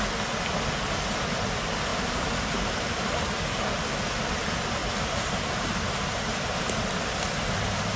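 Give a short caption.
Steady rushing of water spilling over a dam spillway and running down a shallow creek.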